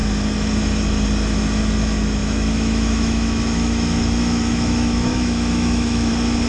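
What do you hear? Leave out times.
Snowmobile engine running at a steady cruising pitch while the machine is ridden, heard from the rider's seat.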